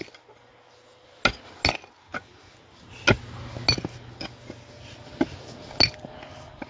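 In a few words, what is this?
knocking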